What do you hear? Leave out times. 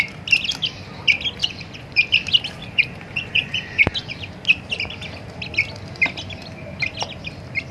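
Young chickens peeping in quick, repeated short calls while they feed, with scattered sharp taps as beaks peck at the food and plate.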